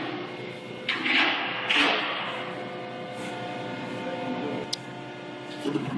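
Hydraulic pump of a 350-ton Niagara press brake running with a steady multi-tone hum while a steel sheet is bent. A few loud hissing, rattling bursts come about one and a half seconds in, and sharp knocks come near the end.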